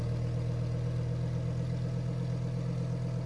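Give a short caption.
Lamborghini Huracán Sterrato's naturally aspirated V10 idling steadily.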